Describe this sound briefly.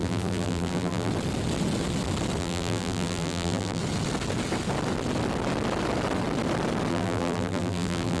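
Steady engine and wind noise on a camera mounted outside a helicopter, with wind buffeting the microphone and a faint high whine. It stays even throughout.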